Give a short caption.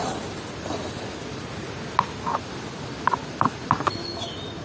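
A wooden spatula knocks and scrapes against a metal pot and a small mould as cooked rice is scooped and packed. The sharp clinks and taps are scattered.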